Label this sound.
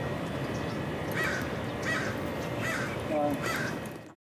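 bird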